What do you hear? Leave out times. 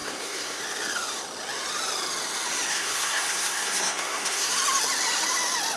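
Electric drive motor and gears of an Axial SCX10 RC crawler whining, the pitch rising and falling as it is throttled up and down over tree roots.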